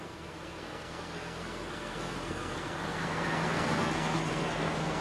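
A truck's engine approaching, growing steadily louder for about four seconds, then running loud and steady as it comes alongside.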